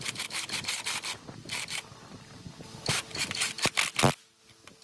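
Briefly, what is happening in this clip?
Cordless impact driver hammering bolts home into an old electric motor's cast-iron end cover, in a series of short bursts of rapid clicking with pauses between them.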